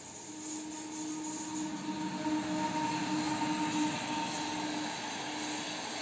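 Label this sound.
train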